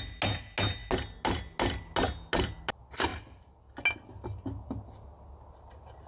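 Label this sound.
hammer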